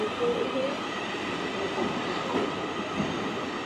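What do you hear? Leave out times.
Two coupled Class 444 Desiro electric multiple units pulling out of the station: a steady electric whine from the traction equipment over the noise of wheels on track.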